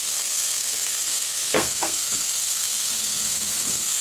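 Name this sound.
frying onions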